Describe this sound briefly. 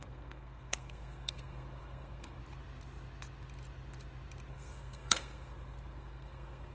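Scattered small clicks and taps from handling the opened Samsung Galaxy A12's internals with fingers and metal tweezers, about five in all.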